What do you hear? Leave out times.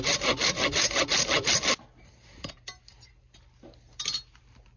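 Hand saw cutting through bamboo.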